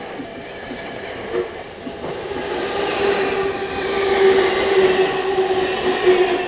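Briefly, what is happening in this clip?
Tokyu Meguro Line electric train passing close by over a level crossing.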